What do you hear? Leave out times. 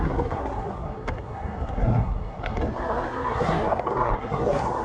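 Skateboard wheels rolling on a concrete pool, a continuous rolling roar that swells and fades as the rider carves up and down the walls, with a few sharp clacks.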